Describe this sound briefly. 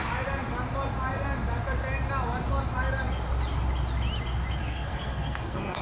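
Players' voices calling out across an outdoor cricket field.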